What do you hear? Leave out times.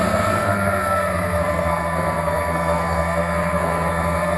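Blade 350QX quadcopter's four electric motors and propellers buzzing steadily, heard up close from the onboard camera.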